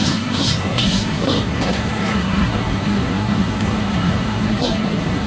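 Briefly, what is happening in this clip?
Steady roar of a commercial wok range's gas burners and extraction.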